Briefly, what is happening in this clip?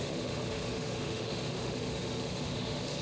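A steady machinery hum with several constant tones, over even outdoor background noise.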